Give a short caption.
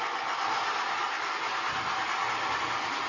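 Märklin BR89 model steam tank locomotive running along the track with its wagons: a steady electric motor whir and the rumble of small wheels on the rails.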